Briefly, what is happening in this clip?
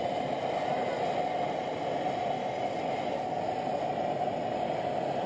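Butane torch burning steadily, heating a lower control arm bushing to free it from the arm.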